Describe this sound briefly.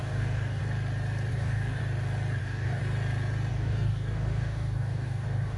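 Steady low engine hum that holds an even pitch and loudness throughout.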